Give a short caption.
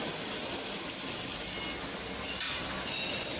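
Steel being arc-welded with wire-feed welders: a steady crackling hiss, with a few sharp metal knocks.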